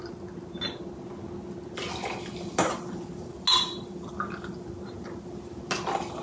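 Hard apple cider poured from a bottle into a jigger, a faint trickle with two light clinks about two and a half and three and a half seconds in, then tipped into a stainless cocktail shaker near the end.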